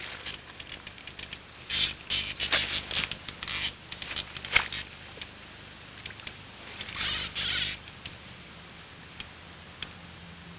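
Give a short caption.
Fly reel's click-and-pawl check buzzing in several short bursts as a hooked big brown trout pulls line off the reel, with scattered light clicks in between.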